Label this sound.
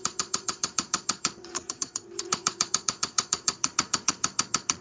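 ratchet wrench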